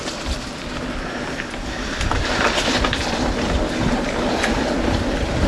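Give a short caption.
Wind buffeting the microphone of a bicycle rider on the move, with the bike rattling over a rough trail.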